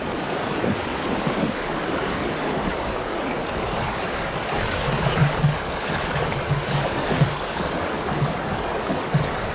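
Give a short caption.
River water rushing through a grade II rapid around an open canoe, a steady rough wash.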